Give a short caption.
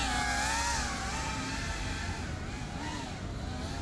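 GEPRC CineLog35 ducted 3.5-inch FPV quadcopter flying, its motors and propellers whining.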